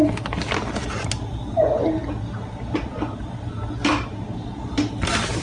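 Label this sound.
baby, food handling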